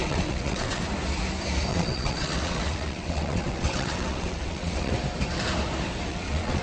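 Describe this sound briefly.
Renfe electric passenger train with Talgo coaches passing close by: a heavy wheel-on-rail rumble with repeated clicks over the rail joints and brief wheel squeals.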